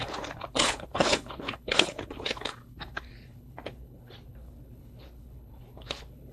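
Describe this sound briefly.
Cardboard jigsaw puzzle pieces being handled and shifted on a table: irregular small clicks, taps and scrapes.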